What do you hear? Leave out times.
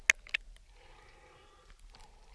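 Water sloshing and gurgling around a waterproof action camera as it dips between the surface and underwater, with sharp knocks and clicks on the housing.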